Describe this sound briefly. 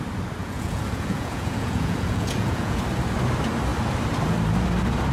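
City street traffic noise: cars passing steadily.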